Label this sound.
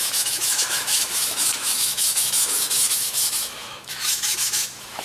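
scrubbing pad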